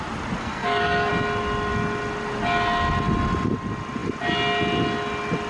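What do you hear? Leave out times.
Clock tower bell striking the hour.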